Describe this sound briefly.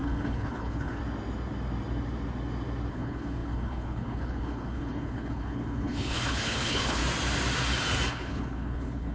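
Sharp knocks and clanks from handling steel stud framing, the two loudest ringing briefly.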